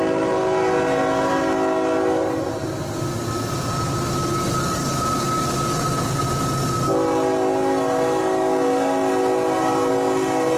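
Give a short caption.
CSX freight locomotive's multi-note air horn sounding the standard grade-crossing warning.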